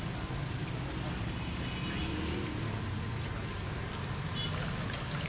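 Steady low rumble of busy street noise, with faint voices in the background.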